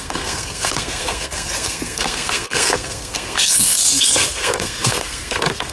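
Dry leaf litter crackling and rustling under footsteps. There is a short, loud, high-pitched squeal that rises and falls about three and a half seconds in.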